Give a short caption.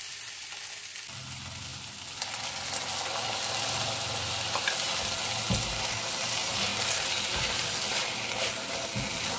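A wooden spoon gives several sharp knocks against a glass bowl while a sauce is mixed.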